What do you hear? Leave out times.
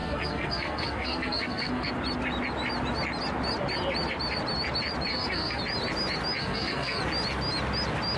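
Ducklings peeping.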